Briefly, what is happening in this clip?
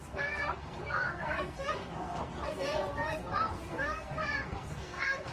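Several children's excited voices chattering and calling out over one another, high-pitched and continuous, over the steady low rumble of the moving tram.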